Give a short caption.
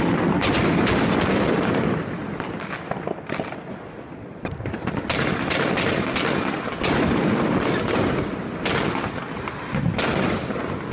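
Evolution Fireworks 'The Golden Age' 160-shot cake firing.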